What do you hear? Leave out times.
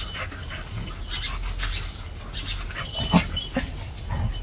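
Two dogs, a beagle and a tan dog, play-fighting, with short snarls, yips and panting coming in quick scattered spurts.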